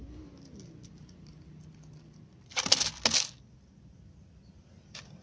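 Cats eating dry kibble from a plastic tub, with small crunching clicks. About three seconds in, two loud short bursts of rushing noise come close together.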